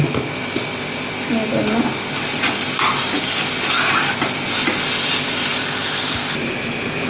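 A metal spoon stirs chopped banana and sugar in a nonstick saucepan on the stove, scraping and clinking against the pan, with one sharp clink about two and a half seconds in. A light sizzle rises in the middle as the sugar heats and melts into the banana.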